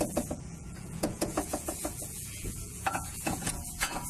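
Irregular sharp metallic clicks and clinks, loudest about four seconds in, some with a brief ringing tone, as the Swift's front drive axle is worked back into the gearbox and hub by hand.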